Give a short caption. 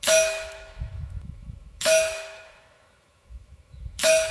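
Air rifle shooting session.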